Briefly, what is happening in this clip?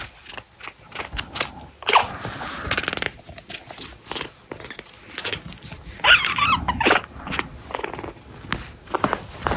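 A Siamese-tabby kitten nosing and rubbing its fur against the phone microphone: close, scratchy rustling and crackling.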